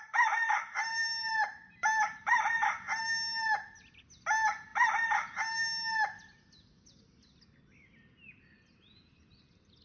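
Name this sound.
rooster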